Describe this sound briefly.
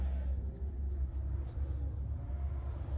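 A loud, steady low rumble.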